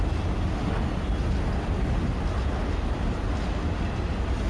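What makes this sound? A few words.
freight train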